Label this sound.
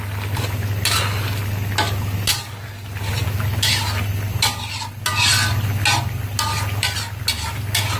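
stirring pot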